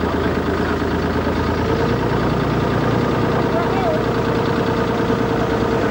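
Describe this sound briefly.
Small river cruising boat's engine running steadily, a drone of several steady tones.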